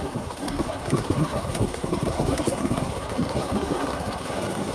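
Motor scooter running as it rides along, heard from the rider's seat, with wind rumbling on the microphone.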